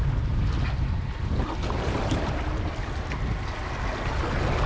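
Wind buffeting the microphone with a steady low rumble, over choppy sea water slapping and splashing against the side of a small boat.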